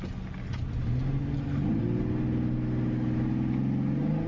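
Chevy Colorado pickup's engine accelerating under throttle, heard from inside the cab, with the louder intake sound of a newly fitted aFe cold air intake. The engine pitch rises about a second in, again near two seconds, holds, and rises once more near the end.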